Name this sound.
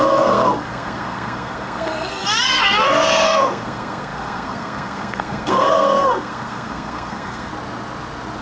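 man's voice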